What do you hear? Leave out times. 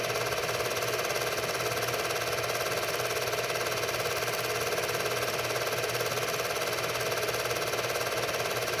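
Film projector running steadily: an even, unbroken mechanical whir from the projector mechanism, with no other sound.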